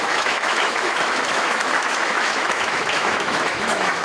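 Audience of several dozen people applauding, a steady dense clapping.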